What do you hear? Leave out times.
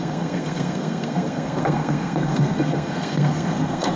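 Scattered sharp metal clicks and knocks as clamps are fitted and set over a steel bending strap on a wooden bending form, over a steady low rushing background.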